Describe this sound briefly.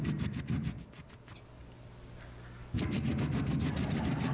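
Theatre audience laughing and applauding in two waves.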